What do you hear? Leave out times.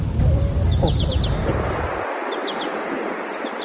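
Chickens clucking softly.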